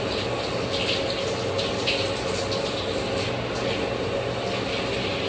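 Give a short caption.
Water running steadily from a bathtub faucet into the tub.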